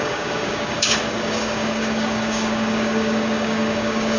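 A sharp click about a second in, then a steady electrical hum from the projector's equipment sets in, with a second, higher steady tone joining a couple of seconds later.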